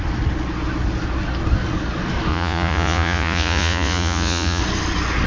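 Steady low engine rumble, with a hiss that swells for a couple of seconds around the middle.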